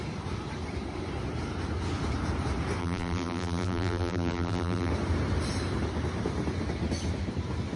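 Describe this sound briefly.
A loaded freight train of tank cars rolling past: a steady rumble of steel wheels on rail with clickety-clack from the rail joints.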